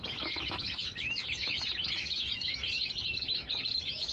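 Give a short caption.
Small songbirds chirping and twittering without a break, many high calls overlapping one another.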